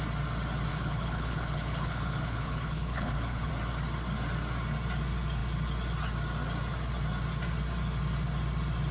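Kubota DC-105X combine harvester's diesel engine running steadily while the machine stands still, a constant low hum.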